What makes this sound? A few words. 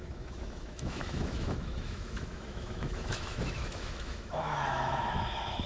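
wind noise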